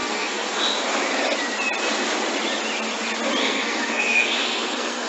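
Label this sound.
bird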